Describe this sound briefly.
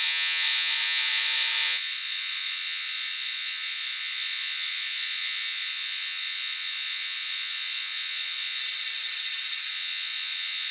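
Metal lathe running, turning a brass cylinder while a carbide tool takes a cut: a steady whir with cutting hiss.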